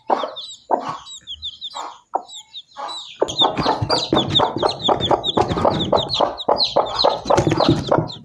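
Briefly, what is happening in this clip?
Newly hatched chicks peeping continuously in short, high, falling notes.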